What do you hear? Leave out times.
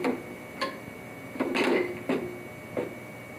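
Irregular plastic and wooden toy clicks and knocks, about a dozen, some in quick clusters, as a toddler handles a toy steering wheel and a pull toy with a wooden handle.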